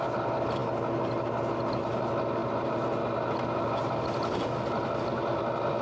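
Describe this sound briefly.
Volvo B9TL double-decker bus's diesel engine and transmission running steadily as the bus drives, with a whine that glides up and down with speed.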